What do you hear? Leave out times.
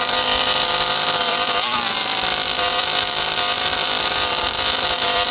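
Small two-stroke engine of a large-scale gasoline RC buggy idling steadily.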